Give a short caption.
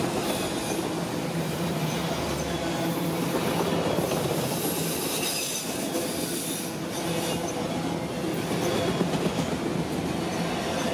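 Autorack freight cars rolling past close by: a steady rumble of steel wheels on rail, with a high wheel squeal and occasional clacks as wheels cross rail joints.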